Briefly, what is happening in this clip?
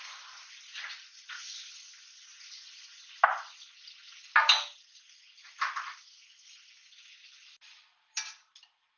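Potatoes, onion and green peppers sizzling as they fry in a cast iron wok while being stirred with a wooden spatula.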